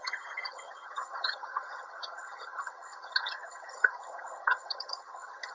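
A person faintly chewing a mouthful of mixed berry buckle, a crumb-topped berry coffee cake with melting ice cream, with scattered small wet mouth clicks.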